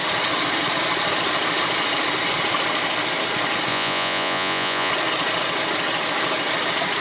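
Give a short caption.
VAZ 2108-family four-cylinder engine with a Solex carburettor idling steadily.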